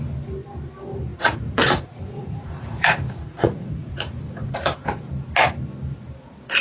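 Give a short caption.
Irregular sharp plastic clicks and taps, about a dozen, as a screwdriver-type line tester is pushed into the pin holes of a modular switch-and-socket board and the board is handled.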